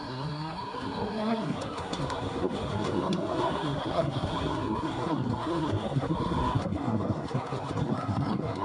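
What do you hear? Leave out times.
QS138 70H electric motor on a bike, run by a PMC field-oriented controller, whining as the bike pulls away.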